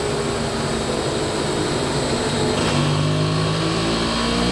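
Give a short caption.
Yamaha FS1 moped's 50cc rotary-valve two-stroke single, fitted with a 12.8 hp cylinder kit, on a full-throttle dyno power run.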